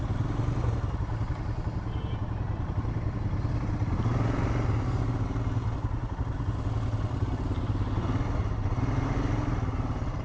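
Royal Enfield Himalayan's 411 cc single-cylinder engine idling steadily in stopped traffic.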